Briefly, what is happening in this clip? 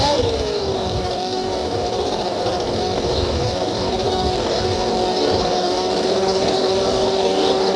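A working scale model Rolls-Royce Merlin V12 aero engine running on a test stand at a steady speed.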